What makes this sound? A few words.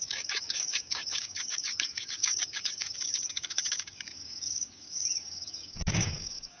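insect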